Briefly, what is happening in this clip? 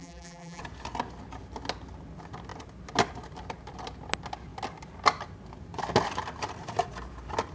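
A hard clear plastic Hot Wheels protector case being handled as a carded car is fitted into it.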